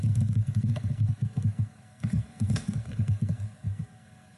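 Typing on a computer keyboard: a quick run of keystrokes, a short pause, then a second run that stops about a second before the end.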